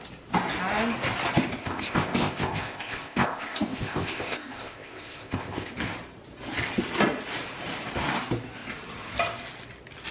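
Cardboard box flaps and plastic wrapping rustling and crinkling as a skillet is pulled out of its packaging, with a few sharp knocks from handling the box.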